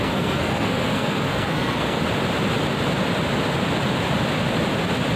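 Waterfall crashing over rocks: a steady, loud rush of falling white water.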